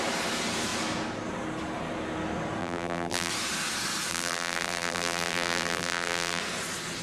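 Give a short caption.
Handheld gas torch hissing as its jet flame sets a cardboard box on fire.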